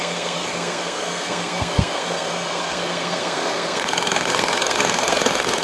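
Lucas horizontal boring mill running as a single-tooth cutter takes a slotting cut about 100 thousandths deep in a metal shaft, a steady hum. About three and a half seconds in, the sound turns to a denser, louder rapid ticking, the cut sped up ten times.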